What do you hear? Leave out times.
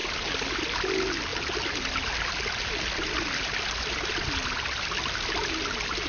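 Feral pigeons cooing over and over, against a steady rush of running water.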